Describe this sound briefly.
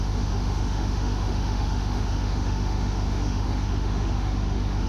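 Deepak multicrop thresher running steadily under load, a loud even machine noise over a constant low engine note, as dried pearl millet heads are fed into it.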